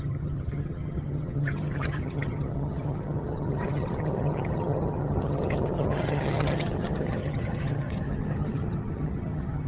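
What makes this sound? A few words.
engine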